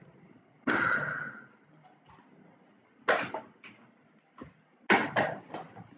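Several short clicks and knocks from a computer mouse and desk being worked, with a longer rustling noise about a second in.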